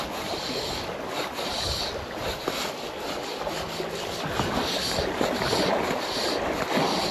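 Wind blowing across the microphone, with small wind-driven waves lapping on a loch shore: a steady, fairly quiet rush of outdoor noise.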